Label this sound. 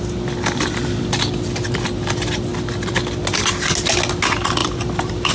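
packaging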